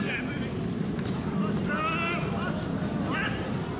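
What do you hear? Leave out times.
Players' shouts and calls from across the pitch, short and scattered, over a steady low background rumble.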